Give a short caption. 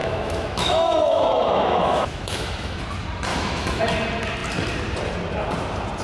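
Badminton rackets striking the shuttlecock in doubles rallies: many sharp hits scattered through the play, with players' voices echoing in a large sports hall.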